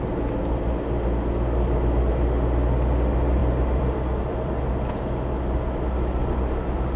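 Steady car engine and tyre-on-road noise heard from inside the cabin of a moving car, a low, even rumble.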